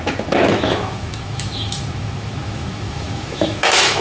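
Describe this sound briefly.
Ratchet wrench clicking in several short runs, with a few metal clinks of the socket and bolts, as bolts are undone on a Briggs & Stratton mower engine's shroud.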